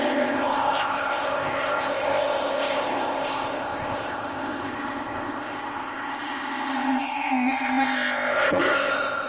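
Electric motor and propeller of a single-motor 1400 kV foam flying-wing RC plane running steadily in flight, a held tone with overtones that steps down slightly in pitch near the end.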